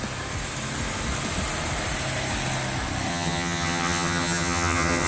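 LDV T60 Max ute's engine working under load as it climbs a rutted soft-sand track, growing louder as it comes closer.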